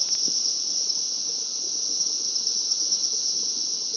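Steady, high-pitched insect chorus with a faint pulsing, running on without a break and cutting off abruptly near the end.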